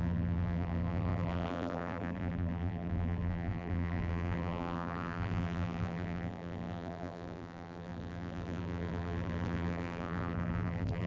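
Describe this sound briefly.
A motor vehicle's engine drones steadily, heard from inside the vehicle while riding.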